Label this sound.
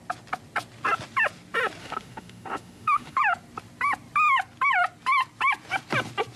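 puppy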